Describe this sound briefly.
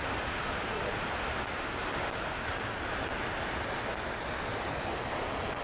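Steady hiss of falling water, a thin waterfall splashing into a shallow plunge pool under rain, with a few sharp ticks scattered through.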